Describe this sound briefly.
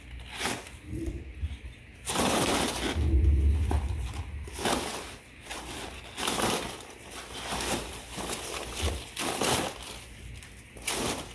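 Foam packing peanuts and plastic play balls rustling and clicking as a ferret digs and scrambles through them: irregular crackling with many small clicks, pausing briefly now and then.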